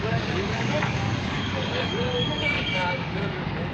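Steady low rumble of road traffic and engines, with faint distant voices and a few brief faint high tones partway through.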